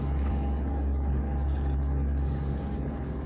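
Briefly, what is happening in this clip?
A motor boat's engines running steadily underway, a deep drone heard from inside the wheelhouse.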